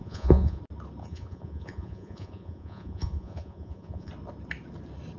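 Close-up eating of buff chowmein noodles: wet chewing and slurping, with faint clicks of forks. One dull thump just under half a second in is the loudest sound.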